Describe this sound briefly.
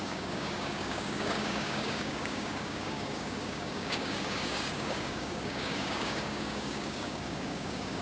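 Water rushing and splashing along the hull of a moving boat.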